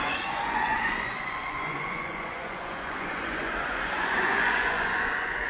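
Electric skateboard hub motors whining, several tones sliding up and down in pitch as the speed changes, over a steady rushing noise of wheels and wind.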